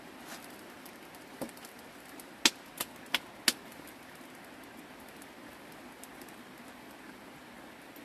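Open wood fire burning with a steady low hiss, and a quick run of four sharp cracks about two and a half to four seconds in, after a couple of fainter ones.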